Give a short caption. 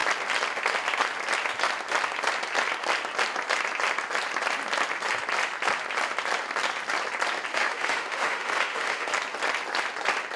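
Theatre audience applauding steadily.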